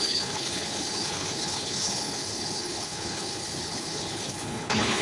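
Laser cutting machine cutting sheet metal: a steady hiss and machine hum with a thin steady tone, and a louder rush of noise near the end that stops abruptly.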